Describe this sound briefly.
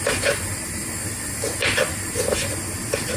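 Kitchen knife cutting cherry tomatoes on a wooden cutting board: irregular sharp taps of the blade hitting the board, often in quick pairs, about ten in all.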